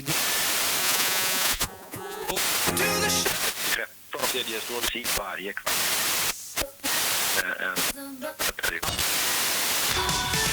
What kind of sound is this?
Sound effects > Objects / House appliances
Radio static 2
Radio static that was recorded sometime in 2022 using a Zoom H1 plugged into the aux output of a Tivoli analog radio.
am, fm, frequency, radio